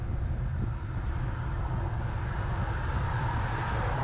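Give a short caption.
Steady wind and road rumble on a handlebar-mounted camera's microphone while riding a road bike, with cars passing now and then.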